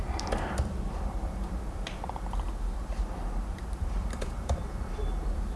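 Typing on a computer keyboard: a few keystrokes at a time, separated by pauses, with a quick run of several about two seconds in. A low steady hum lies under it.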